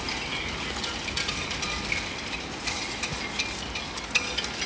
Soundscapes > Other
A windy day rocking small yachts in the marina causing masts and rigging to clang. Recorded on zoom h2n,